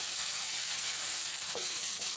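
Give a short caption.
Tempering frying in hot oil in an aluminium kadai: mustard seeds, dals and cashews sizzle with scattered crackles while a wooden spatula stirs.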